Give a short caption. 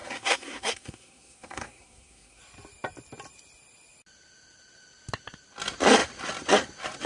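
Hand work on bamboo: irregular scraping, rubbing and knocking strokes in short bursts, over faint steady high tones.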